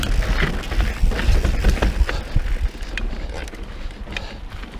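Mountain bike rolling over rocky singletrack: tyres on dirt and rock, with a run of sharp clicks and knocks from the bike rattling over the stones, and a low wind rumble on the microphone. Busier and louder over the first three seconds, easing after.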